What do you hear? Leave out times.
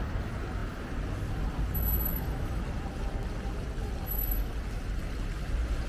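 Street traffic.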